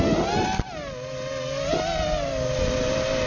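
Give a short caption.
Saturn Eclipse 220 racing quadcopter's brushless motors whining, the pitch wavering up and down with throttle.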